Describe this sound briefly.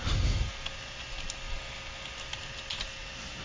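Computer keyboard typing.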